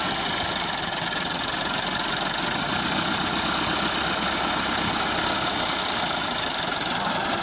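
Massey Ferguson 385 tractor's diesel engine running steadily under load while its front blade pushes soil.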